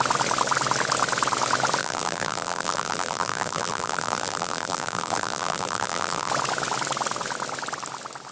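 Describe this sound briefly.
Air bubbles fizzing and popping as they escape from dry river-bed sand flooded by advancing water: a dense, steady crackle of many tiny pops.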